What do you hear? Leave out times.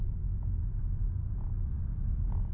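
Car driving with a steady low rumble of road and engine noise.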